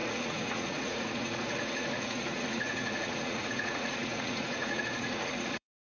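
Metal lathe running, its chuck spinning a thin steel shaft that is held without a tailstock centre and wobbles. Steady machine noise with a faint, on-and-off high squeal from about one and a half seconds in, then the sound cuts off abruptly near the end.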